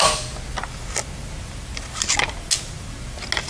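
A handful of sharp metallic clicks and knocks, spaced irregularly and loudest in the first half-second, as small steel blocks are handled and lifted out of a milling-machine vise.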